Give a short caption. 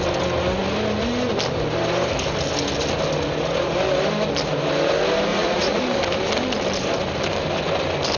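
Rally car engine heard from inside the cockpit under hard driving: the revs climb through the gears and drop sharply at each shift or lift, over and over, with steady road and tyre noise and a few sharp ticks.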